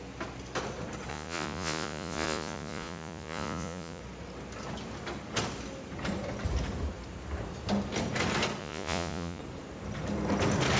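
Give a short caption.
Kobelco crawler excavator's diesel engine running steadily under load.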